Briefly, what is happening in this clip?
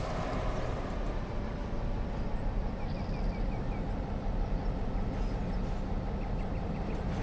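Outdoor ambience: a steady, fluttering low rumble.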